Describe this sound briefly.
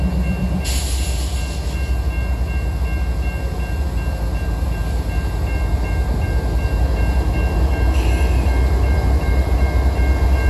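Train passing with a steady, heavy low rumble.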